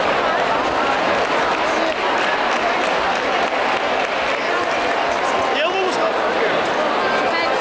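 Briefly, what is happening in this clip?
Steady murmur of a large crowd, many voices talking over one another in a big hall.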